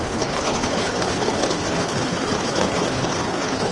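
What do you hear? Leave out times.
Birds chirping.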